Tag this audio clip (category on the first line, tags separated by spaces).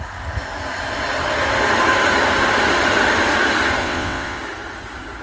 Soundscapes > Urban
Drive-by Tram field-recording